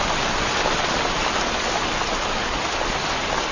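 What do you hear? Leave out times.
Steady rain pattering on window glass, a dense even hiss of drops that grows gradually quieter.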